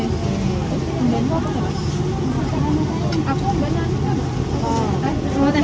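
Crowded eatery chatter: several people talking at once in the background, no single voice standing out, over a steady low hum.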